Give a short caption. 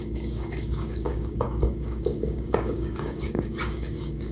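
Dog chewing on a toy ball: faint, irregular little clicks of teeth working the ball.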